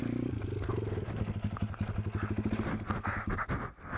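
YCF 150 SM pit bike's single-cylinder engine revs briefly, then bogs down, its beat growing slower and weaker as it dies toward a stall. The rider blames the carburettor for the engine cutting out.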